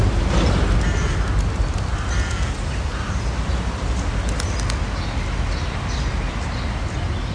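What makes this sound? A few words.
ambience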